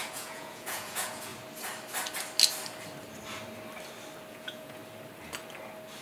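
Small clicks and taps of plastic IV tubing and a syringe being handled at a small glass jar, with one sharper click about two and a half seconds in. A faint steady hum runs underneath.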